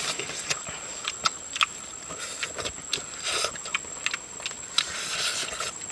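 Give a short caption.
Close-up eating sounds of two people eating roasted snake meat with their fingers: wet chewing and lip-smacking in irregular short clicks and smacks, over a faint steady high-pitched whine.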